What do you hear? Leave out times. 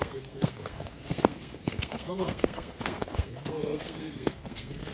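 Footsteps of several people in rubber boots walking a muddy, leaf-covered trail, an uneven run of soft scuffs and squelches.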